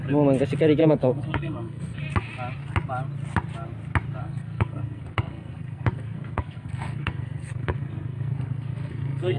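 A basketball dribbled on a concrete road, bouncing in a steady rhythm of about three bounces every two seconds.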